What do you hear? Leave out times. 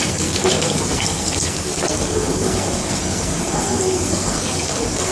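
Mustard and cumin seeds sizzling in hot oil in a frying pan.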